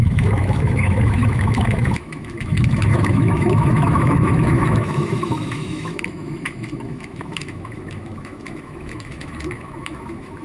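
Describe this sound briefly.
Muffled underwater sound picked up by a camera in its housing.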